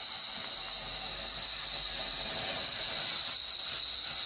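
A colour-changing ground fountain firework (a 'railway signal light') hissing steadily as it burns, switching from green to red flame. Crickets chirp steadily behind it.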